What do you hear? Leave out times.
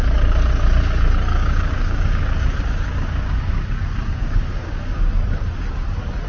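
A motor vehicle passing close by.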